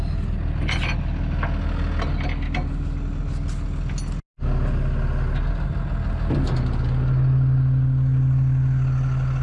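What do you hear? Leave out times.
A truck engine running steadily, with scattered metal clanks and clicks.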